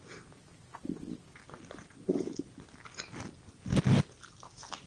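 A person chewing a mouthful of pizza close to the microphone: soft, irregular wet mouth sounds. A brief loud thump about four seconds in.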